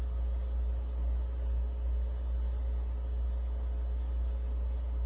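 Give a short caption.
Steady low hum and background noise from the narration microphone's recording line, even throughout, with no other sound.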